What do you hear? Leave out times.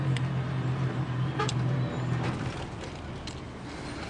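A bus running across a bridge, heard from inside the cabin.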